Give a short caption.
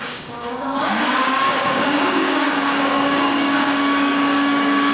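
A steady mechanical drone, like a small electric motor running.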